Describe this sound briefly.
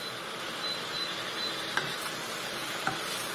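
Chicken pieces and curry sauce sizzling in a frying pan.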